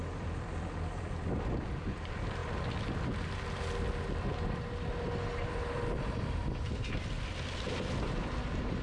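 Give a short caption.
Heavy diesel earthmoving machinery working: a Cat tracked excavator's engine and hydraulics running beside a New Holland tractor, with a steady whine. Spells of rattling come as earth and stone are tipped into the tractor's trailer.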